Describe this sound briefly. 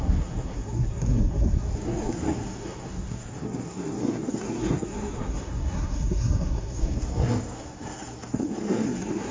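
Wind buffeting a GoPro's microphone during a ski descent, with skis hissing and scraping over groomed snow; the rumble swells and dips from turn to turn.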